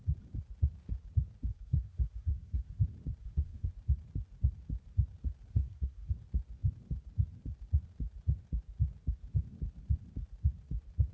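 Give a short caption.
A human heart beating, recorded close up.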